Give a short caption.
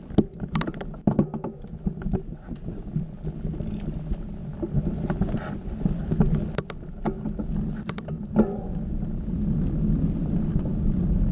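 Mountain bike riding over a grassy forest trail.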